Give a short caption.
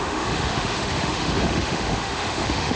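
Fast mountain river rushing over boulders: a steady churn of whitewater, with wind gusting on the microphone.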